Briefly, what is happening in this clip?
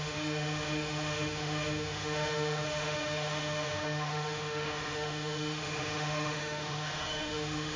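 Bosch GEX 18V-125 cordless random orbital sander running steadily while sanding a wooden board. Its motor gives a constant hum of several steady tones over the hiss of sandpaper rubbing on the wood.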